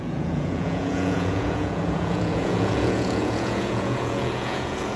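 Race car engines running on the track, a loud continuous drone of several engines that swells a little in the middle.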